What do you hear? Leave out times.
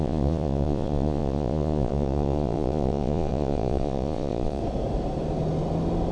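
Car engine and tyre noise heard from inside the cabin, running steadily at speed.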